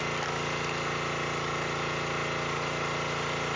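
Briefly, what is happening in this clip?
Small gas engine of a hydraulic log splitter running steadily, with a few sharp knocks of wood.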